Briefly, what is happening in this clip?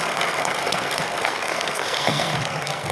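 Audience applauding.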